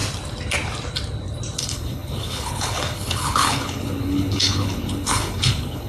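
A person chewing and biting pieces of crispy deep-fried catfish close to the microphone: quiet wet chewing broken by a few short, sharp crunches, the sharpest about halfway through.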